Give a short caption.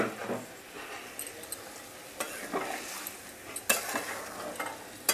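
Hot water poured into a hot pan of fried soybean chunks and potatoes sizzles loudly.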